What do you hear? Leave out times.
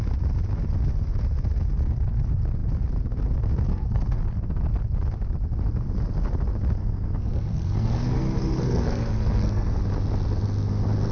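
1968 MG Midget race car's four-cylinder engine running hard under load, with heavy wind buffeting on the microphone in the open cockpit.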